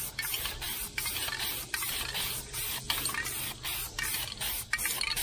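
Aerosol can of black spray paint hissing in short, rapid bursts, about three a second, as a guide coat is sprayed onto a primered truck tailgate.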